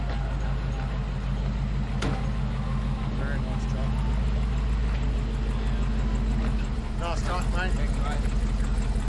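Vehicle engine running steadily at low revs, close by. There is a single sharp click about two and a half seconds in. The engine note grows a little louder and more pulsing from about seven seconds in, with voices in the background.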